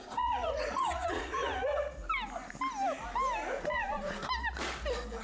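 A woman imitating a dog with a rapid run of high yips and whimpers, each rising then falling in pitch, about three a second, stopping about four and a half seconds in.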